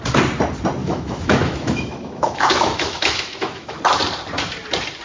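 A nine-pin bowling ball thuds onto the lane on release and rolls down it, then the pins clatter as they are knocked over: a run of loud knocks and thumps over the first four seconds.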